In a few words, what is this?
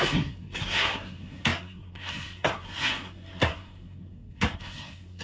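shovel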